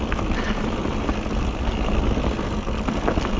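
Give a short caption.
Wind rushing over the camera microphone of a mountain bike on the move, with its knobbly tyres rolling over dry dirt and loose gravel. Small clicks and rattles come from the bike over the bumps.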